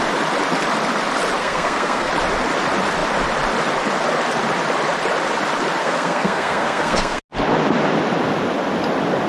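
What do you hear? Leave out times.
River water rushing steadily over a shallow, rocky riffle.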